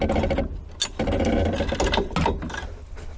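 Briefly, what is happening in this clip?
Scattered metallic clicks and clinks.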